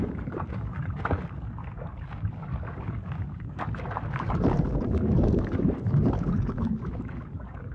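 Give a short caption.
Ice cracking through with sharp snaps.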